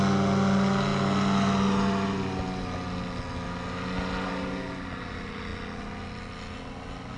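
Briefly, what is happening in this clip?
Paramotor engine and propeller droning as it flies passes overhead, its pitch dipping and rising again several times as it goes by.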